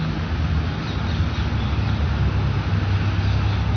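Low, steady engine rumble in the background, with a faint bird chirp near the start.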